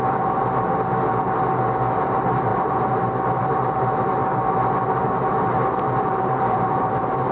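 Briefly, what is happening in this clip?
Wakely 1240 Mobile roller mill running steadily as it crimps maize, driven through a PTO shaft. It makes a loud, constant mechanical drone with a steady high whine over it.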